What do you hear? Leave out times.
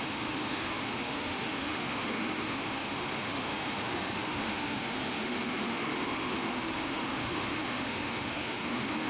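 Hoover Dirt Finder self-propelled upright vacuum cleaner running on dense carpet: a steady rush of motor and airflow with a constant high whine.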